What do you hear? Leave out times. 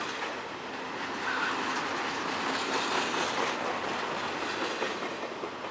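Double-stack intermodal freight train passing close by: the steady rolling noise of the well cars' steel wheels on the rails, swelling and easing as the cars go by.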